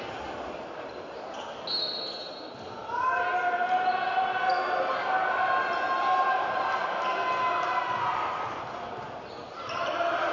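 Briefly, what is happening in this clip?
Basketball dribbled on a hardwood court in a large, echoing gym, with voices calling out over it.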